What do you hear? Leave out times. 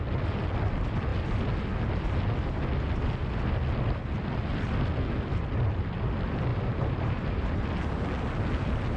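Heavy wind buffeting on the microphone of a camera carried on a galloping racehorse, a loud, steady rumble with no let-up.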